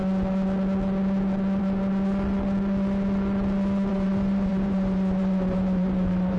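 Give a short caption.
Racing kart engine heard from onboard at full throttle.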